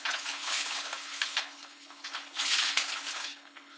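Aluminium foil being handled, crinkling and rustling in irregular crackly bursts over a steady low hum.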